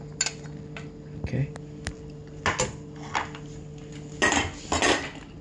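Metal skimmer clinking and scraping against a stainless steel stockpot as cooked green mussels are scooped out, their shells clattering; a scattering of sharp clinks, with the loudest clatters about four and a half and five seconds in.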